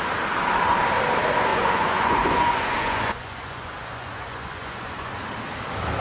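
Steady road traffic noise from the highway bridge over the river: a constant rush with a high tyre whine. It drops suddenly a little under halfway through, then swells again near the end.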